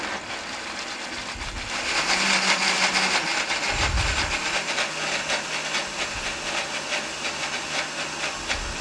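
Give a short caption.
Countertop blender motor running, blending tofu, mint leaves, panela and a little water into a smooth cream.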